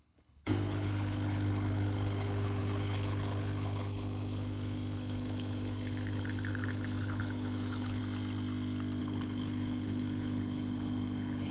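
Smeg espresso machine's pump switching on suddenly about a second in and humming steadily as a two-cup espresso shot pours into the cup.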